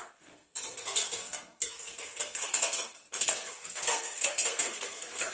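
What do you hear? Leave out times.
Eggs being cracked against a stainless steel mixing bowl.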